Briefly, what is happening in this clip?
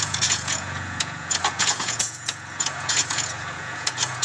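Automatic rebar stirrup-bending machine running, driven by a 1.5 hp single-phase electric motor.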